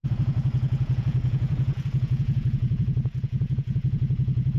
Sound effects > Other mechanisms, engines, machines
puhelin clip prätkä (8)
Motorcycle, Supersport